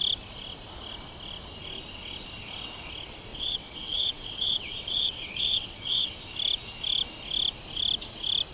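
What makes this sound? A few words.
cricket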